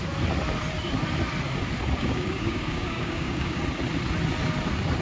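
Motorcycle on the move: its engine runs steadily under a constant rush of wind and road noise on the rider's microphone.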